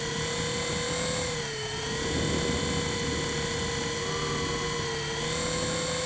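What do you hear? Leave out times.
Syma S107C mini RC helicopter's small electric rotor motors whining steadily, heard close up through its onboard camera, the pitch dipping briefly several times.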